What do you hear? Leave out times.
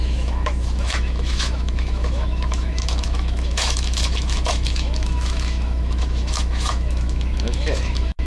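Panini Black Gold foil card packs crinkling and the cardboard box rustling as the packs are pulled out of their tray by hand, with scattered light clicks and scrapes over a steady low hum.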